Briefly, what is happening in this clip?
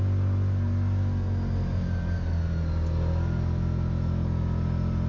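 ATV engine running steadily under way.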